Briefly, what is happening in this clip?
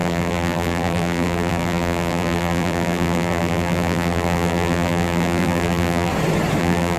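Steady rain falling on leaves and wet, puddled ground: an even, unbroken hiss.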